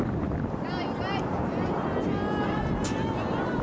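Wind buffeting the microphone in a steady low rumble, with short, high-pitched shouts and calls from the players and sideline cutting through it several times.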